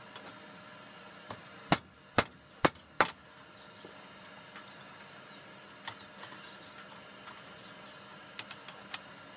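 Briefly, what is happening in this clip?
Hand hammer striking a red-hot steel hammerhead on an anvil as it is forged into shape.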